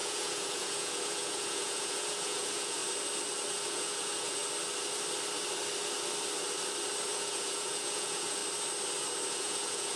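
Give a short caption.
Router in a router table running steadily, a constant whine over a rushing noise.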